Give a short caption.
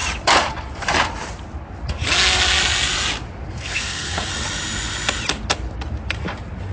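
A power tool running in several short bursts amid clicks and rattles.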